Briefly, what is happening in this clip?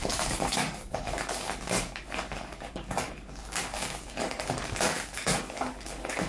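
Gift-wrapping paper crinkling and rustling in irregular crackles as a small wrapped package is pulled open by hand.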